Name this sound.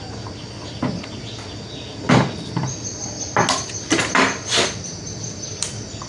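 rooster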